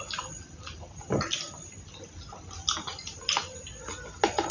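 Irregular light clicks and taps of forks and sticks against a plastic food container and fried street food as pieces are speared and picked up.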